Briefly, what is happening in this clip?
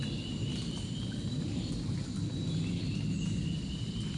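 Rainforest ambience.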